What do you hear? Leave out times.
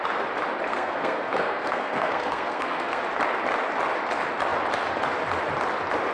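Audience applauding: sustained, dense clapping from many hands at a steady level.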